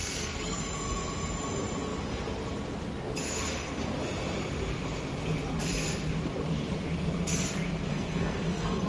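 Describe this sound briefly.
DB ICE high-speed train moving slowly through the station on curved track, a steady rumble with high-pitched wheel squeal coming and going.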